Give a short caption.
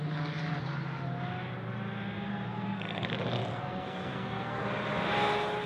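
Porsche 911 GT3 RS sports cars' naturally aspirated flat-six engines running hard on a race track, the engine note climbing steadily.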